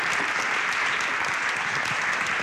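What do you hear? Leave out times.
Audience applause.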